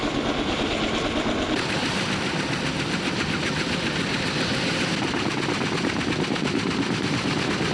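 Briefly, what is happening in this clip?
Kaman K-MAX helicopter with intermeshing twin rotors, running with a fast, even thudding of the rotor blades over engine noise.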